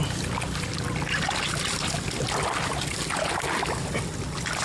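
Irregular splashing and sloshing in shallow muddy water as stranded fish thrash and are grabbed by hand, with short wet splashes now and then.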